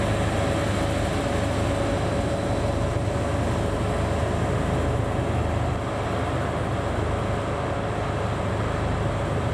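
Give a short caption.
Diesel engine of a rail maintenance motor car running steadily under load as the machine moves off along the track.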